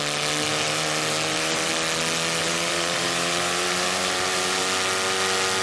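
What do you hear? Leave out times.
Ford Escort's engine held at high revs in a tyre-smoking burnout.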